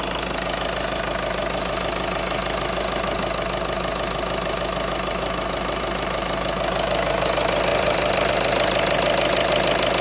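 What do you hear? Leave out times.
Volkswagen 1.6 TDI CAY four-cylinder common-rail diesel engine running at idle, around 1000 rpm.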